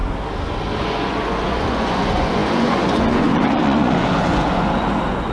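A motor vehicle going past, its engine and tyre noise building to a peak about three and a half seconds in and then fading.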